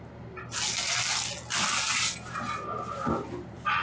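Trading cards, plastic card holders and foil packs being handled on a table: two loud rushes of crinkly rustling about a second in, then softer scraping and a brief thin squeak, which comes again near the end.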